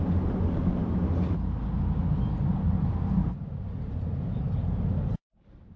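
Low, steady engine rumble that changes abruptly twice and cuts out sharply about five seconds in, after which a fainter rumble returns.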